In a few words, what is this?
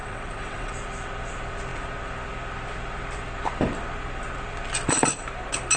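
spoon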